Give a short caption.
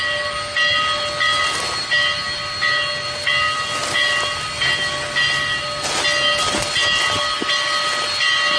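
Denver & Rio Grande Western No. 464, a narrow-gauge K-27 'Mudhen' 2-8-0 steam locomotive, working slowly toward the listener with steam hissing from its open cylinder cocks.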